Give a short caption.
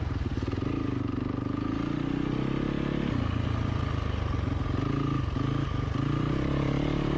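2020 Yamaha YZ450FX's single-cylinder four-stroke engine being ridden, its revs rising and falling again and again with the throttle.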